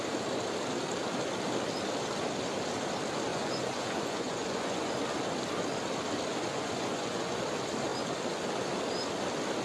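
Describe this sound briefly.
Glacier meltwater running steadily through an ice cave, a continuous rushing of water over rocks, with a few faint drips from the melting ice roof.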